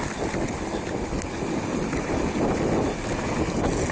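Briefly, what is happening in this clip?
Wind noise on the camera microphone mixed with the rumble and rattle of a hardtail mountain bike's tyres rolling fast over loose, dusty dirt on a downhill trail, rising and falling in surges.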